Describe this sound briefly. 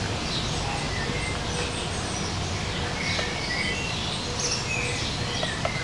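Small birds chirping and twittering in short, scattered calls, over a steady low outdoor background hum.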